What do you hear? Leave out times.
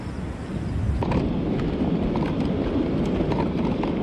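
River water rushing with wind buffeting the microphone.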